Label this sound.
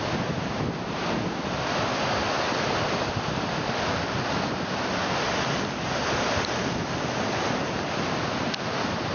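wind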